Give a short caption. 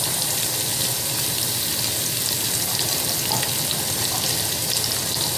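Chopped garlic, onion and chili pepper sizzling in hot oil with fried sausage in a pressure cooker pot.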